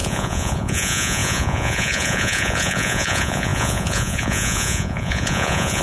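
Soft, powdery gym chalk squeezed and crumbled between bare hands: a hissing, crunchy crumble that comes in waves as the fists close and open, with a few sharp crackles, the loudest about three seconds in.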